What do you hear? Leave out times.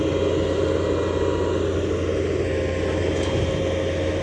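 Tracked skid steer's diesel engine running steadily under load while it shifts a large pine log onto a dump trailer, with a higher whine coming and going.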